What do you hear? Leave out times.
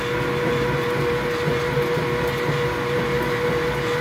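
Kenmore top-loading washing machine running with a steady hum and a constant whining tone over a low rumble. It is the abnormal noise that the owner blames on the 15-year-old machine being worn out.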